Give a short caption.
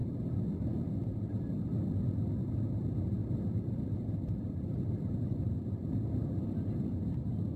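Jet airliner's takeoff roll heard inside the cabin: the engines at takeoff power and the wheels on the runway make a steady low rumble.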